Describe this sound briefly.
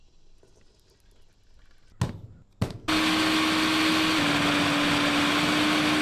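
Electric food processor motor shredding blocks of cheese, running in three separate stretches.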